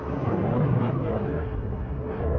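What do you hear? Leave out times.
Aircraft flying past low.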